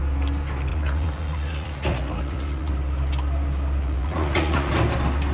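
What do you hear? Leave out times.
Steady low hum under rustling, with a few faint, short, high squeaks from newborn puppies crying.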